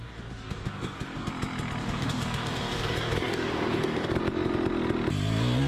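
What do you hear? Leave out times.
Two-stroke single-cylinder engine of a 2015 KTM 250 SX dirt bike on a Lectron carburetor, revving while riding.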